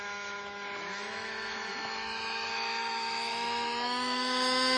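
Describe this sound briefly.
Radio-control model airplane flying past, its engine droning at a steady pitch and growing louder.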